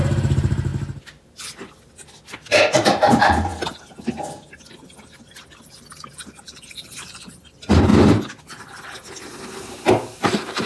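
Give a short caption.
Small 110 dirt bike's engine revving on a stand with the rear wheel spinning free, run up through the gears: the pitch climbs and drops again and again.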